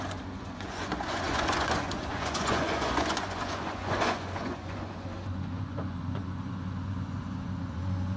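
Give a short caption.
Komatsu hydraulic excavator's diesel engine running steadily while its bucket crushes and tears apart a wood-frame building.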